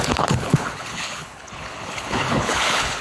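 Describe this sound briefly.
Wind buffeting the microphone and sea waves washing against the hull of a small wooden sailing boat.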